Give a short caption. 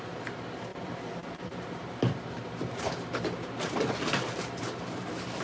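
Small plastic sprinkle containers being handled and sorted.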